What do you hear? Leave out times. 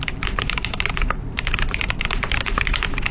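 Continuous typing on a KBD8X MKII mechanical keyboard with lubed Zealio v2 tactile switches, a full brass plate, case foam and GMK keycaps: a dense, steady stream of key clicks, with a few brief pauses.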